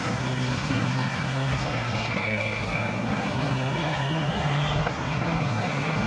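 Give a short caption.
Heavy diesel engines of a Caterpillar D10R bulldozer and a Caterpillar 631E wheel tractor-scraper running loud and steady under load while the dozer push-loads the scraper.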